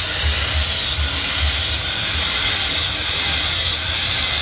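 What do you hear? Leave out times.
Electric angle grinder with an abrasive disc grinding a steel knife blank: a harsh grinding rasp under a high whine that dips and recovers in pitch over and over.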